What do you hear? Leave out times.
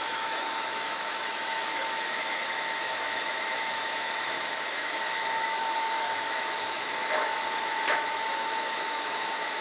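Steady whirring of an electric fan running.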